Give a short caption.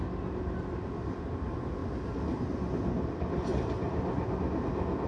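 Tobu 10000 series electric train running at speed, heard from inside the car.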